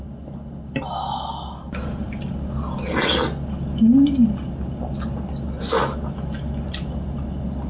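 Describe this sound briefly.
A person slurping a spoonful of chicken-broth rice soup and chewing it.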